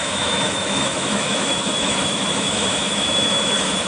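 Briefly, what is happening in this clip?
Sikorsky S-58DT helicopter's coupled Pratt & Whitney PT6T turboshaft engines running during start-up as the main rotor spins up.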